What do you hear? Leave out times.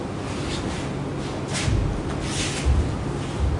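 Short swishes, about a dozen at uneven intervals, as a wooden practice sword (bokken) is swung and cut through the air and the heavy cotton uniform snaps with each move. Soft thuds of bare feet stepping and planting on tatami mats come with several of the swishes.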